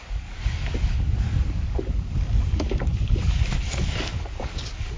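Wind buffeting the microphone as a low, gusting rumble, over water lapping at a small boat's hull, with a few light knocks of gear in the boat.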